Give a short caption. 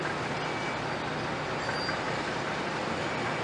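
Heavy construction machinery and trucks working: a steady, loud din of diesel engines and rumbling equipment, with faint short high squeals coming and going throughout.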